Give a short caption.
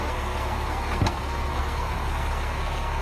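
Heavy diesel engine of a 2007 International 8600 semi tractor idling steadily, growing slowly louder.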